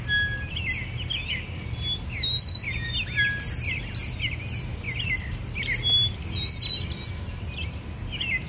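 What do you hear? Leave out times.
Small birds chirping and twittering, many short quick calls overlapping throughout, over a faint steady low hum.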